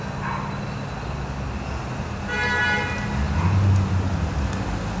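A car horn honks once, briefly, about two and a half seconds in, over a steady low rumble of traffic, followed by a deep low boom.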